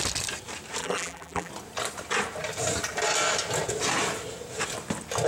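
Irregular handling noise: light knocks, clicks and rustles, with a louder knock just before the end.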